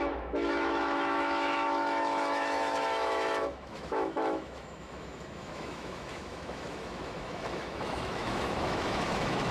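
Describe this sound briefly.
Norfolk Southern freight train's locomotive horn sounds a series of blasts at the crossing.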